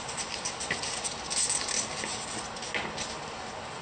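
Paper picture cards being handled and shuffled in the hands: soft rustles and a few small taps, over faint room noise.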